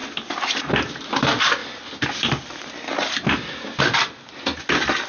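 Steel notched trowel scooping modified thin-set out of a plastic bucket and slapping it onto the OSB subfloor. About eight sharp, irregular knocks with scraping between them.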